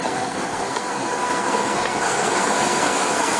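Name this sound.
locomotive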